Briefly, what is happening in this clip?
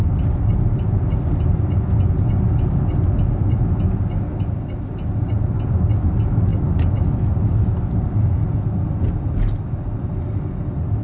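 In-cabin road noise of a Fisker Karma driving on battery power in Stealth mode, its range-extender engine not running: a steady low tyre and road rumble on a wet road.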